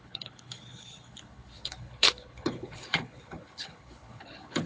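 Scattered clicks and taps from hands working the bottom end fitting of a trunk gas lift strut at its ball stud: a sharper click about two seconds in, then several lighter ones.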